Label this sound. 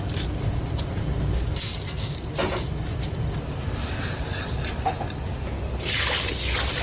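pouring water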